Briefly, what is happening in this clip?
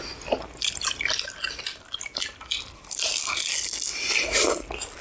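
A person eating.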